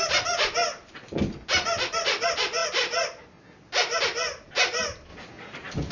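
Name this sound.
squeaky toy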